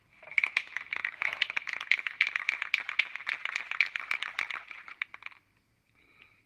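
Aerosol spray paint can being shaken, its mixing ball rattling rapidly for about five seconds before stopping.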